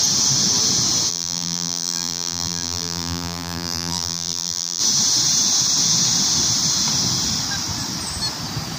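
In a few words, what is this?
insects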